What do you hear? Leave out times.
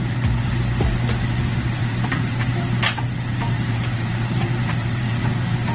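Shrimp frying in a pan, a steady sizzle with fine crackles over a constant low hum. A few light clicks of the spatula against the pan.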